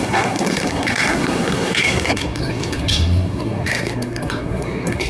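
Eggs being cracked one after another into a large bowl: faint sharp taps of shell on the rim, about one a second, with soft wet sounds as the eggs slide in.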